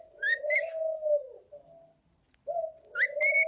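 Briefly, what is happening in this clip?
Cockatiel whistling: runs of quick, high, repeated whistle notes, alternating with about five lower, arched cooing calls.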